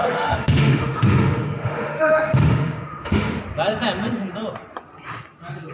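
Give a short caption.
Futsal ball kicked several times, each kick a sharp thud, over players' shouting.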